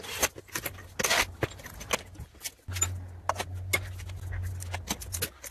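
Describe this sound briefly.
Scattered metallic clicks and clinks of wheel nuts being threaded onto a car's alloy wheel and tightened with a wrench.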